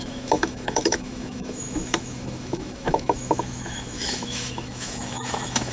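Handling noise: scattered, irregular light clicks and taps over a faint steady hum.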